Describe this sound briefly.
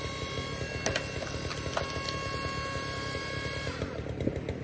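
Forest Master electric log splitter running.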